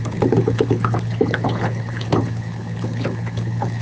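Small ripples lapping and slapping against the side of a small fishing boat, a string of short irregular splashes over a steady low hum.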